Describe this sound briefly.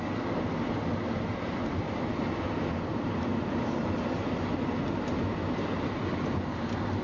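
Steady road and engine noise heard inside a car cruising at highway speed: an even, low rumble with no sharp events.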